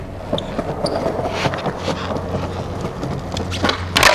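Skateboard wheels rolling over smooth stone tiles with a few light clicks, then a loud clack and clatter of the board near the end, as the deck hits the ground during a 360 flip attempt.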